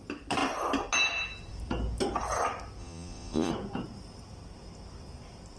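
A metal ladle scraping and knocking against a stainless steel saucepan while scooping thick tomato sauce: a run of clinks and scrapes, one with a short metallic ring, the loudest knock about three seconds in, then quiet.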